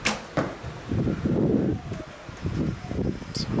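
A longbow loosing a carbon arrow: one sharp snap of the string about a third of a second in, followed quickly by a second, fainter click. A low, uneven rumbling noise runs underneath, loudest from about one to two seconds in.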